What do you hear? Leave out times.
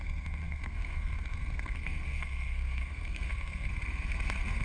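Motorcycle riding at road speed: the engine's steady low rumble mixed with heavy wind rush on the microphone.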